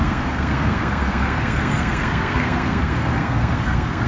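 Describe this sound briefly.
Steady outdoor background noise with a low rumble, and a few faint, brief high chirps.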